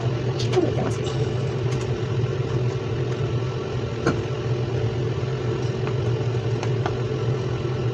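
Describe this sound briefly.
A steady low hum, like a running appliance, under a few sharp taps from bread slices and a metal fork being handled on a stone countertop.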